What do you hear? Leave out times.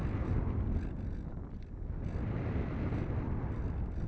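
Airflow buffeting the microphone of a small keychain camera riding on an electric RC plane in flight.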